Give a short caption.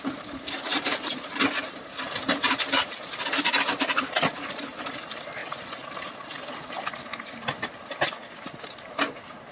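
A paper carton of tomato purée being handled and torn open.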